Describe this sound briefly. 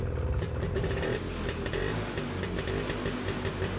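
Vintage snowmobile's JLO single-cylinder two-stroke engine being pull-started.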